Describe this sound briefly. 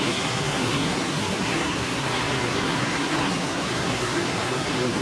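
Steady noise of heavy, slow city traffic, cars and many motorcycles, with a few brief faint high tones now and then.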